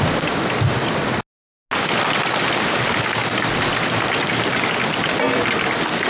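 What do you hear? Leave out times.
Beer-battered halibut deep-frying in a pot of peanut oil, a steady sizzling hiss.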